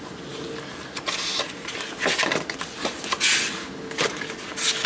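Glossy sticker sheets in a sticker book rustling as they are leafed through by hand, in a few short paper swishes.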